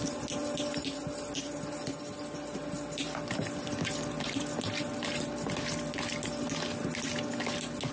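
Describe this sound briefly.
Potato slices frying in oil in a wok: a steady sizzle over a low hum.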